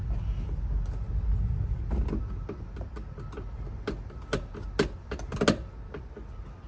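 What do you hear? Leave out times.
Irregular sharp clicks and knocks of a car sun visor's plastic body and mount being handled as its mounting screws are tightened with a Phillips screwdriver.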